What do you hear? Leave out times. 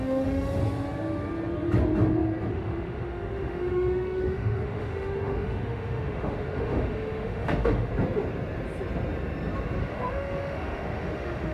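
Kintetsu 7000 series electric train's Mitsubishi GTO VVVF inverter starting up as the train pulls away.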